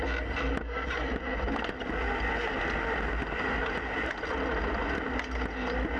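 Rock bouncer's engine running steadily under load on a rock climb, heard through an onboard camera, with many sharp knocks and clicks from the tyres and chassis on the rocks.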